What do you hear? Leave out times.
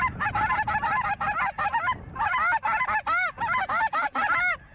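A large flock of snow geese honking: a dense, continuous clamour of many overlapping calls.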